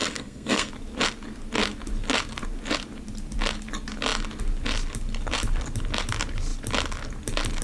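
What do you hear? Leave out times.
Close-miked chewing of a crunchy snack.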